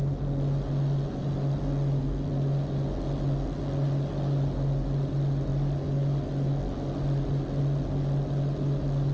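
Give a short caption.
Rigid inflatable boat's engine running at a constant cruising speed, a loud steady drone, with water rushing past the hull.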